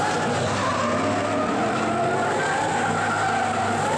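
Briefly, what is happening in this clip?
Nissan Silvia S14 drift car sliding sideways under power, its engine held high in the revs with a note that rises and falls, over the steady screech and rush of spinning, skidding tyres.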